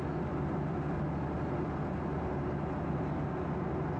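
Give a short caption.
Steady in-flight cabin noise of a Boeing 737-800: a constant engine and airflow rush heard from a seat inside the cabin, low and even with no changes.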